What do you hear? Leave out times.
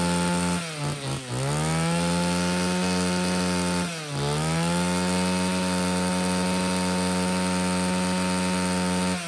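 Mitsubishi TL231 23cc two-stroke brush cutter engine revved up to a high, steady speed.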